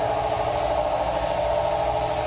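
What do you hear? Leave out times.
Steady, loud drone of a running motor in the paint shop, unchanging throughout, with a low hum beneath it.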